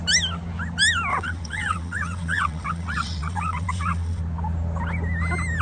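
Two-week-old miniature schnauzer puppies whimpering: a string of short, high-pitched cries, two or three a second, with one longer held cry near the end. They are uneasy at being set down outside for the first time.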